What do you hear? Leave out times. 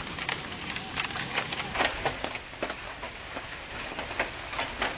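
Metal clicks and clinks of a spanner working the caliper mounting bolts on a Bajaj Pulsar's front disc brake as the caliper is unbolted.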